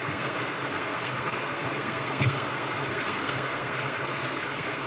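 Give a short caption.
Steady rain ambience, an even continuous hiss.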